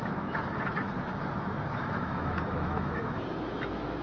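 A few light clicks and taps as the parts of an air-conditioner wall bracket are handled and fitted together, over steady background noise.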